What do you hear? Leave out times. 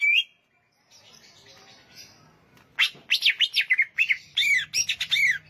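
Cucak ijo (green leafbird) singing loudly. It gives a string of sharp chirping notes.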